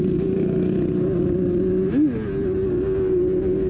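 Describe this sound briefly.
Quad (ATV) engine running under the rider, its pitch rising and falling with the throttle.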